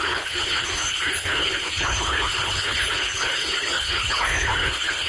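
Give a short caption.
A chorus of insects chirping.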